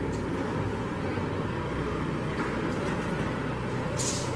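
John Deere utility tractor's diesel engine running steadily at low speed as it tows a utility trailer, with a brief high hiss near the end.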